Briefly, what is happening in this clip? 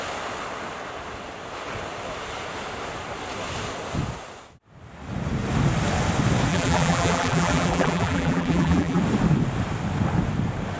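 Geyser erupting: a steady rushing hiss of water and steam, mixed with wind on the microphone.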